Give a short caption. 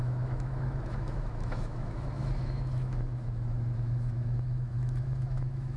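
Chevrolet car running down the road, heard from inside the cabin.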